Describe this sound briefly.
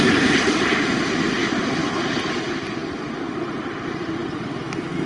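Jet airliner on landing approach passing low overhead.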